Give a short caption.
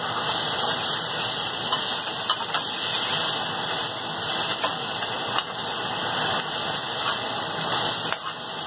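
Chicken drumsticks and onions frying in an open pan, sizzling steadily, with a few light clicks from the stirring.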